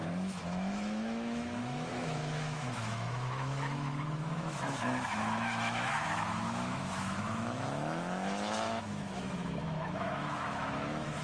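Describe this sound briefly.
Drift cars sliding in tandem: engines revving up and down over and over, with tires skidding and squealing.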